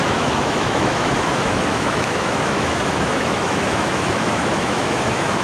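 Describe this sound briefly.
Hill stream rushing steadily, an even wash of water noise.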